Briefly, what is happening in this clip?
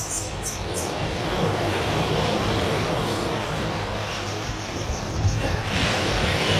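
Surf breaking on a sandy beach.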